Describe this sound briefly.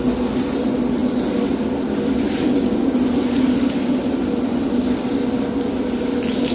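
Shampoo foam and water spraying onto a wet rug.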